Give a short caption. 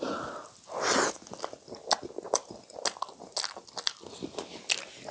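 A hand squishing and mixing wet cooked rice with sag (cooked leafy greens) on a tray: irregular wet squelches, pats and clicks, with no steady rhythm.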